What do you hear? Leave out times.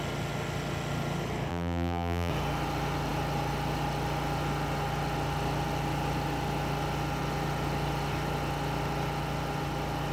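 Kubota Z726X zero-turn mower's Kawasaki FX801 V-twin engine running steadily at high throttle while the hydrostatic transaxles are driven in reverse to purge air after a fluid change.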